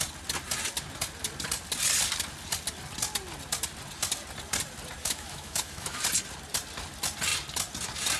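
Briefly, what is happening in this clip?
Antique belt-driven stone crusher running, with a dense, continuous clatter of rock cracking and rattling through the jaws and chute over a steady low hum of the machinery, and a shovel scraping up crushed gravel.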